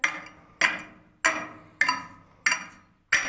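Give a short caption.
A steel hand tool chipping quartz out of a seam in a rock wall.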